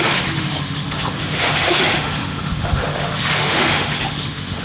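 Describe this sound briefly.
Muddy pond water being bailed with a plastic bucket.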